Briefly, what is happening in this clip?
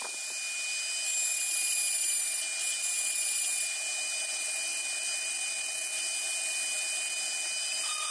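Handheld rotary tool running at high speed with a steady high whine, its spinning bit grinding the steel of a pair of needle-nose pliers.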